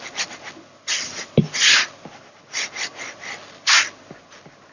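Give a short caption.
Stylus stroking and tapping on a tablet's glass screen while erasing sketch lines.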